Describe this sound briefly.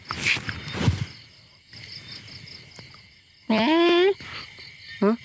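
Crickets chirping in a steady, rapid rhythmic pulse.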